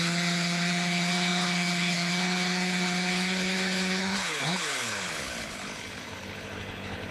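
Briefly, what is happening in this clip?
Stihl two-stroke chainsaw with a freshly sharpened chain cutting oak at full throttle.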